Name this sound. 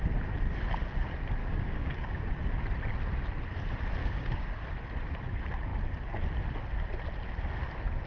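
wind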